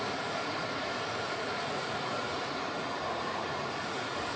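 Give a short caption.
Hand-held gas torch burning with a steady flame hiss as it preheats an aluminium part before electrode welding.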